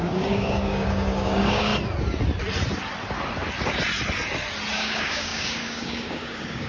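Pickup truck burnouts: an engine held at high revs while the tyres spin in place on pavement. About two seconds in, a second truck's burnout takes over.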